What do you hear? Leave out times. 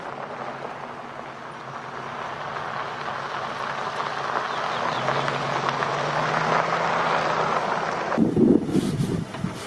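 A steady rushing, wind-like noise that slowly grows louder.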